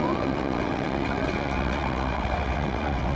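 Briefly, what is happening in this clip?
Small ride-on miniature train rolling past on its track, a steady rumble and rattle of wheels on the rails that grows louder as it draws level.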